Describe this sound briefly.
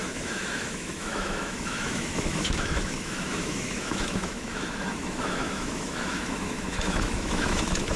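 Cro-Mag Rootdown hardtail mountain bike with plus tyres rolling along a dirt trail: steady tyre and wind noise with rattles and knocks over bumps.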